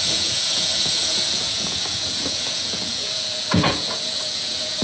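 Dog chewing a large ham bone over a steady hiss, with a few sharp crunches: the loudest about three and a half seconds in, then two smaller ones near the end.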